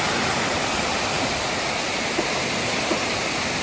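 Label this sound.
river rapids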